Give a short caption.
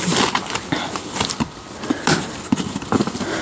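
A long cardboard shipping box being handled and shifted on the ground: a few scattered sharp knocks and scrapes against the cardboard.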